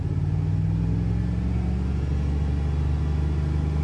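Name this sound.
truck engine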